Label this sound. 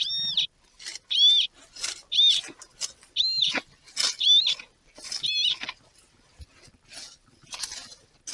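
pinpointer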